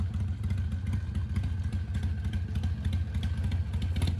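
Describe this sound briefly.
Harley-Davidson Iron 883's air-cooled V-twin idling steadily.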